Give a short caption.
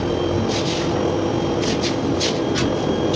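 Scattered scrapes and taps of a trowel and a spirit level working a sand-cement mortar bed for floor tiles.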